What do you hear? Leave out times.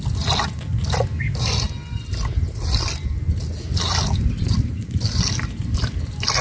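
Cow being milked by hand into a steel pail.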